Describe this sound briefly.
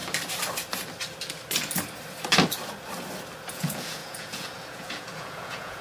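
Hands untying the ribbon and opening a cardboard gift box: rustling and scraping with scattered clicks and taps.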